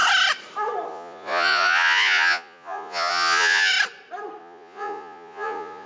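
Coonhound barking treed at a raccoon up a tree: loud, drawn-out barks about a second long, three or four in a row with short gaps, and quieter barking between them.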